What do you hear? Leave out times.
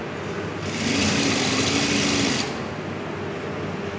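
Industrial lockstitch sewing machine stitching a single-fold hem in cotton fabric.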